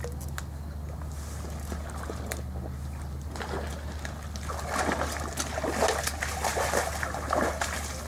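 Water splashing and sloshing at the shoreline as a hooked pink salmon is reeled in to the landing net, louder and busier from about three and a half seconds in, over a steady low hum.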